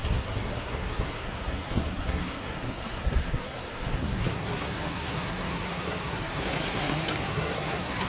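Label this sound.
floodwater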